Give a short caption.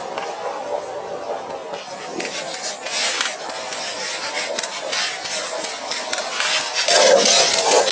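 Fresh palm leaves and bamboo being handled: irregular rustling and scraping as leaves are laid and pressed onto a bamboo lattice and bound with strips.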